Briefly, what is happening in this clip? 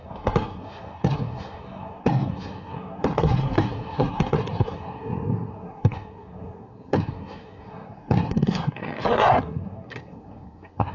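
Aerial firework shells bursting: about twenty sharp bangs at irregular intervals.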